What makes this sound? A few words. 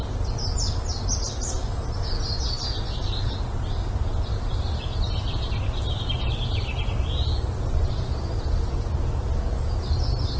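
songbird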